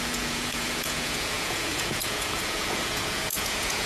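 A few light, scattered clicks from small hand-tool work on a DJI Mavic Pro drone's body, the sharpest about three and a half seconds in, over a steady low hum.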